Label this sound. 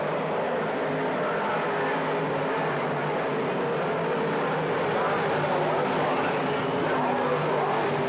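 race car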